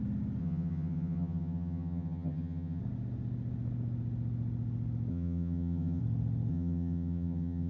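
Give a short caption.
1974 Corvette's V8 running through its side pipes as the car cruises, a loud, steady low drone with small shifts in pitch, heard from inside the open cockpit with the top off.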